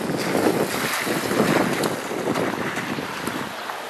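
Wind buffeting the camera microphone in uneven gusts, a low rumbling rush that eases off near the end.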